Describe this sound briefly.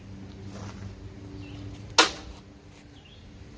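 Sharp metal clicks and taps from hand work on the zero-turn mower's hydrostatic drive valves under the frame.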